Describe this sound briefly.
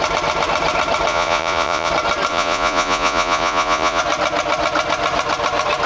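Landini 25/30 tractor's single-cylinder two-stroke hot-bulb engine running at low speed with a rapid, even beat of exhaust pulses as the tractor is driven slowly and manoeuvred.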